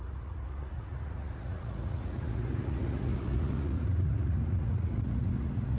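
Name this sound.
car engine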